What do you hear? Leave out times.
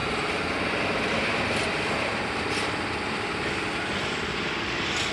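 PKP Cargo ET22 electric locomotive hauling a long train of open freight wagons, approaching and passing.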